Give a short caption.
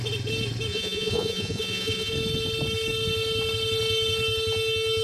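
Motorcycle horn honked over and over, in long blasts and quick strings of short beeps, over the steady running of the motorcycle's engine.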